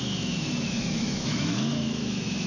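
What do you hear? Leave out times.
Twin-turbocharged 427 LS V8 of a C5 Corvette pulling on a chassis dyno at up to about 17 pounds of boost.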